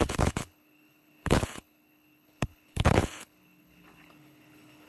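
MIG (wire-feed) welder laying short tack welds on a thin sheet-metal rust-repair patch: three short bursts a little over a second apart, with a single sharp click between the second and third.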